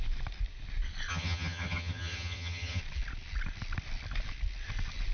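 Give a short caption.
Cannondale FSI Carbon mountain bike ridden fast down a dirt forest trail: steady wind rumble on the camera microphone with tyre noise and the bike rattling over the ground.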